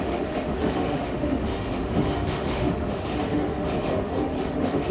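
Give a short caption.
Passenger train cars rolling over the track, heard from the rear of the train: a steady rumble and hum broken by frequent short clicks from the wheels.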